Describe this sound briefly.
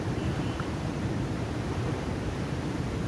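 White water rushing steadily out of a dam's sluice gates and churning past the concrete wall.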